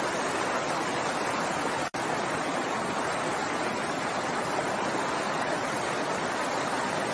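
Shallow stream flowing over rocks: a steady rush of running water, with a split-second gap in the sound about one and a half seconds in.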